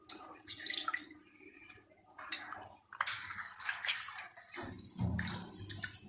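Hands swishing and rubbing raw chicken pieces in a bowl of water, with intermittent splashing and squelching. There is a sharp click shortly after the start and a duller thump about four and a half seconds in.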